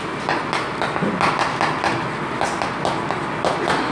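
Chalk writing on a chalkboard: a dozen or so sharp, uneven taps as the chalk strikes the board with each stroke, starting about half a second in.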